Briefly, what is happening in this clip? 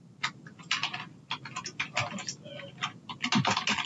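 Typing on a computer keyboard: runs of quick keystrokes in bursts.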